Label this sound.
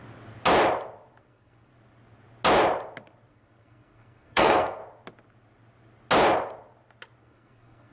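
pistol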